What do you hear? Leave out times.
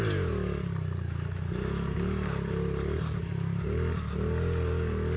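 Honda CRF50 pitbike's small single-cylinder four-stroke engine ridden hard around a tight dirt track. Its pitch climbs and falls again and again as the throttle is opened and closed through the corners.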